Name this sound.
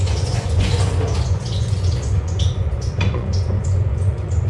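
frying oil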